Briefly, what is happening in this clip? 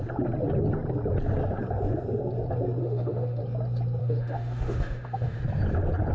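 Underwater rumble and gurgle of a diver's breathing bubbles, going on steadily, with a few sharp clicks now and then.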